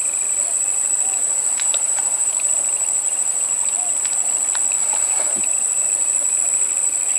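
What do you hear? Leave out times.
Steady, shrill trilling of insects.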